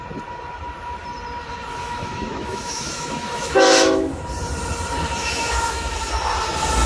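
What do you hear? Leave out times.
Diesel freight train led by a GE ES44AC and a C44-9W locomotive.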